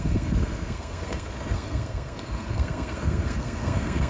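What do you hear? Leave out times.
Wind gusting across the microphone and wind-driven lake waves washing against a rocky shore.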